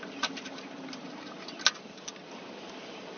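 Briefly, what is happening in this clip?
Cordless drill turning a long extension bit at low speed, backing out the screws that hold an RV furnace's burner assembly, with sharp clicks of metal now and then.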